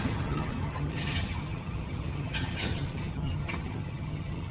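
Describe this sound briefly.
Urban outdoor background: a steady low rumble of city traffic with a few faint clicks.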